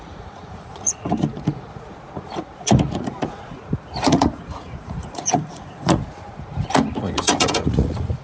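Tailgate latch and liftglass of a GMC Suburban being worked by hand: a series of sharp metallic clicks and clunks, about half a dozen spread over several seconds, the loudest about two and a half seconds in.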